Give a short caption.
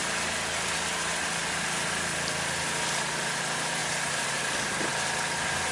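Pontoon boat's motor running steadily underway, a low hum with a thin steady whine above it.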